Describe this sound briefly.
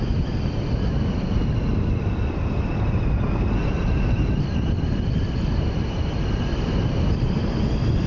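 Car driving fast on a gravel road: a steady low rumble of tyres on gravel and wind, over an engine note that slowly rises and falls with the car's speed.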